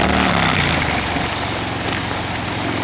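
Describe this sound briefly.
Motorcycle engines running on the road over a steady rushing noise.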